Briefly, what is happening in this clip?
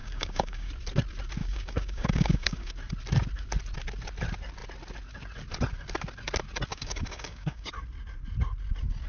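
Orange plastic sewer pipe sections being worked loose and pulled apart in a dirt trench: irregular knocks, clunks and scrapes of plastic against plastic and soil, over a steady low rumble.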